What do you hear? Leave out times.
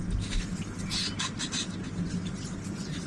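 Birds chirping now and then over a low steady hum.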